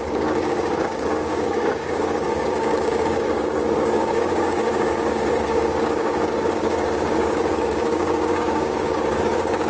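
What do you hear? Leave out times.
Yamaha YZR-M1 MotoGP bike's inline-four engine idling steadily on its paddock stand.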